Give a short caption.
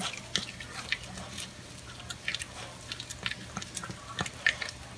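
Pomeranian gnawing kernels off a corn cob: faint, irregular small crunches and mouth clicks.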